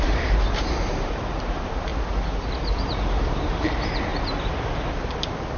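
Steady outdoor background noise with a low rumble. A few faint high chirps come around the middle, and there are a couple of small sharp ticks.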